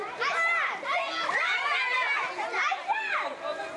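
A group of children shouting and calling out as they play, many high voices overlapping and rising and falling in pitch.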